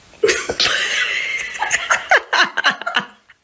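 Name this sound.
laughter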